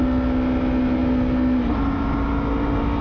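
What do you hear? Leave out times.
Engine of a Honda CBR250RR parallel twin running at highway speed through an Akrapovic carbon slip-on muffler, over a strong low wind rumble.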